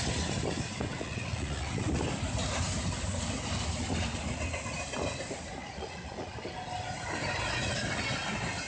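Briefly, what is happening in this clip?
A diesel-hauled freight train passing close by.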